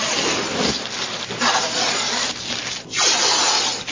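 Blue painter's tape pulled off the roll in several long ripping pulls, used to mask the truck's tires with plastic sheeting.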